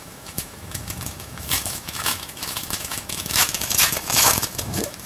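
Foil wrapper of a baseball card pack being torn open and crinkled by hand: faint, irregular crackling that gets busier and loudest about one and a half to four and a half seconds in.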